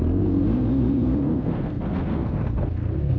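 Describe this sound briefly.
Husqvarna motocross bike's engine heard on board, revving up and dropping back again and again as the throttle is opened and shut around the track, with short dips when it is shut off.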